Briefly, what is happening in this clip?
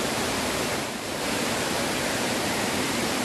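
Water pouring over a stone weir into a river pool: a steady rushing.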